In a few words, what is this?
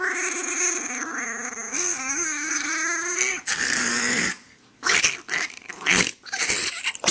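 dog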